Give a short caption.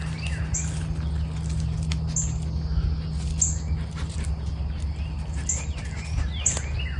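Songbirds singing in woodland.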